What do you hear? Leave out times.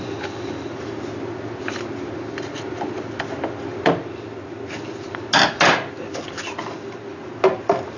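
Scattered metallic clinks and taps from hand tools and parts being handled while the heater core's crimp tabs are bent back and its tanks opened.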